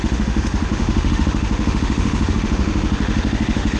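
JAWA Perak Bobber's 334cc liquid-cooled single-cylinder engine idling with a steady, even beat.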